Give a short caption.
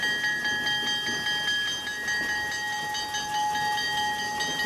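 Century-old Yakima Valley Transportation steeple-cab electric locomotive No. 298 running slowly on the yard track, a steady high whine over the rumble of the wheels.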